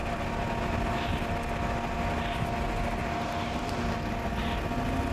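220-grit sandpaper rubbed by hand over a fiberglass hull's gel coat, a soft rasp rising about once a second. Under it runs a steady machine hum, the loudest sound throughout.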